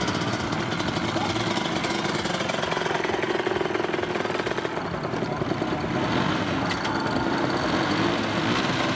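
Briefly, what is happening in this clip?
An ATV engine running hard during a burnout, a steady loud engine noise with the wheels spinning on grass.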